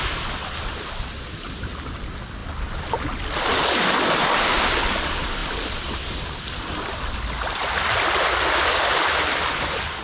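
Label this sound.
sea waves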